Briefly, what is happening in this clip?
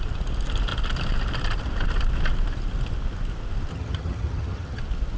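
A safari vehicle driving on a dirt track, heard as a low, uneven rumble with wind buffeting the microphone.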